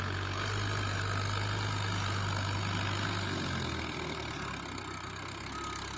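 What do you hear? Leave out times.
Mahindra Yuvo 575 tractor's four-cylinder diesel engine running steadily as it drives through a flooded paddy field pulling a tillage implement.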